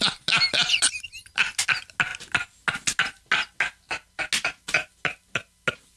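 Two men laughing hard: a rapid run of short, breathless bursts, about four a second, growing fainter toward the end.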